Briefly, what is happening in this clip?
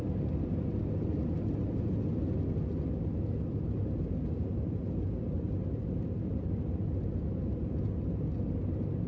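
Airbus A319 jet engines at takeoff thrust, heard inside the cabin as a loud, steady, low-pitched drone through the takeoff run and climb-out.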